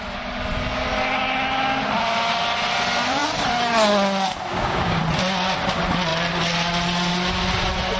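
Citroën DS3 WRC rally car coming up at speed and passing close by. Its engine note climbs as it approaches, is loudest and drops in pitch as it goes past about three and a half seconds in, then holds a steady lower note as it pulls away. The sound cuts off suddenly near the end.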